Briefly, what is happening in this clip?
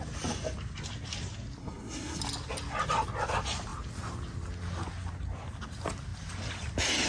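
Dogs moving about close by, panting, with a few faint whines and rustling and steps in grass.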